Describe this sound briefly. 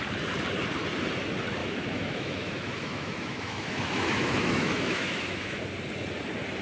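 Ocean surf breaking on a sandy beach.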